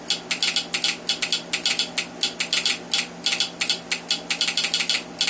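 Telegraph sounder and straight key clacking out hand-sent Morse code in an uneven rhythm of dots and dashes. The clicks often come in close pairs as the sounder's armature pulls down and releases. A steady low hum runs underneath.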